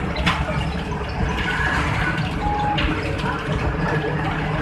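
Steady road and engine rumble heard from inside a moving vehicle, with a couple of brief knocks.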